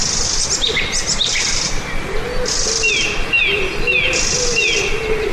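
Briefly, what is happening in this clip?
Several birds singing together.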